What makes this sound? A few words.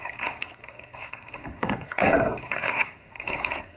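plastic bag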